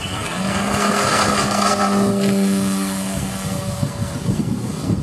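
Electric motor and propeller of a Horizon Hobby Beast 60E RC biplane throttling up for takeoff. A rising whine settles into a steady propeller drone, which swells and then fades a little as the plane climbs away.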